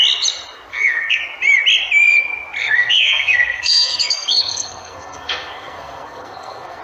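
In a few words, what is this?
blackbird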